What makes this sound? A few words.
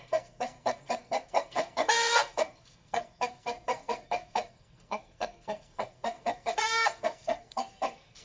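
chicken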